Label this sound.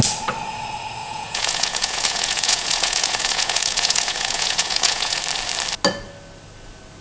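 saucepan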